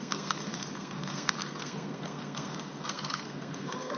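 Megaminx being turned fast by hand: its plastic faces click and clack in quick, irregular runs of turns.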